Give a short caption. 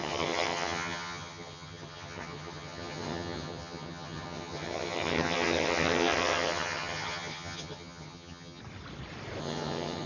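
Sea waves washing onto a beach.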